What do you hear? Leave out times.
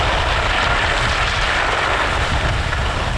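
Wind buffeting the microphone of a camera worn by a skier moving downhill, a steady rumble, with the hiss and scrape of skis on groomed snow.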